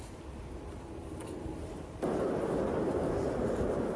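Outdoor street ambience: a low steady rumble, then a little over two seconds in an abrupt jump to a louder, even rushing noise.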